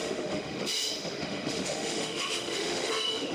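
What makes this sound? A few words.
train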